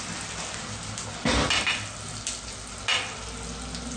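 Banana halves in butter and sugar caramel sizzling softly in a frying pan just after being flambéed with Grand Marnier, with a sharp knock about one and a half seconds in and a lighter one about three seconds in.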